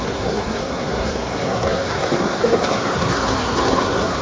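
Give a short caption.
Gauge 1 garden-railway model train running along the track, its wheels clicking over the rails, growing louder as it comes near.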